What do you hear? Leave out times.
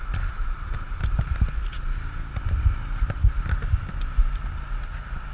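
Wind buffeting the microphone of a camera mounted on a hang glider's control frame, a low gusty rumble with a faint steady high tone under it and a few soft knocks from the frame.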